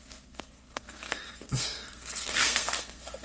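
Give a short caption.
A knife blade and hands cutting, tearing and crinkling clear plastic wrap off a small package. Scattered crackles and snaps.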